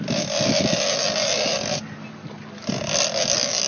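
Game-fishing reel whirring in two bursts of about two seconds each, with a short pause between, as line is worked on a big wahoo; a boat engine hums steadily underneath.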